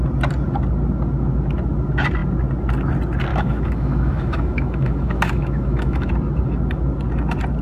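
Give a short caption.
Scattered light clicks and taps of hands handling a 1/18 diecast model car and a black plastic packaging piece.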